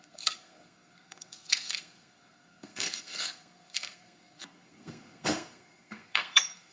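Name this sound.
plastic wrap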